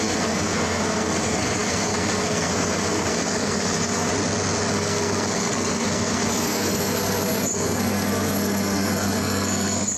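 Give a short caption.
Diesel engine of a UD self-loader truck labouring uphill under the weight of an excavator.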